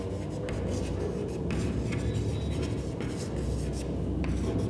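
Chalk writing on a chalkboard: a run of short scratchy strokes and light taps as letters are written.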